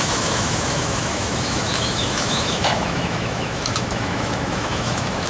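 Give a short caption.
Casting a bottom rig with a rod.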